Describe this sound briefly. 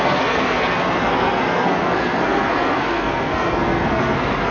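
Steady traffic and engine noise with no single clear source.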